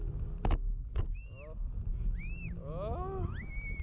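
Wind buffeting the microphone with a steady low rumble, broken by two sharp knocks about a second in. Then high-pitched vocal whoops from the parasail riders, rising and falling in pitch, ending on a held high note.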